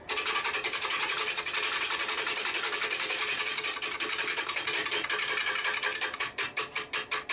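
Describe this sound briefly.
Wood lathe running.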